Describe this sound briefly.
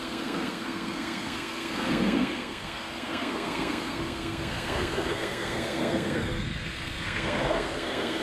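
Pressure washer running, its high-pressure jet spraying water against a tractor tyre and mudguard.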